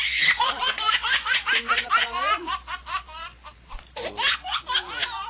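People laughing in fast runs of high-pitched bursts, breaking off about halfway through and starting again a second later.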